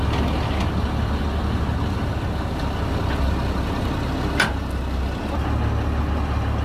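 Combine harvester's engine running steadily with a low hum. A single sharp click comes about four and a half seconds in.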